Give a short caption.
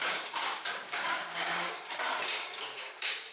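Children pulling out metal-framed chairs and sitting down at a kitchen table on a tiled floor: a string of irregular knocks and scrapes, with plates and tableware clattering.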